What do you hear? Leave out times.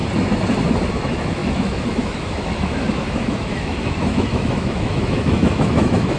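Trains running past on the rails below.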